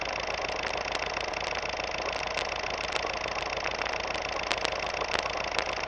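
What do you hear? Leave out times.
A steady mechanical drone of several even tones, with frequent scattered clicks and crackles over it.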